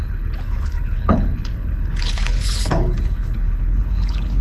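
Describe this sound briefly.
Boat and tackle handling noise as an angler plays a hooked silver carp on a spinning rod and reel. A steady low rumble runs underneath.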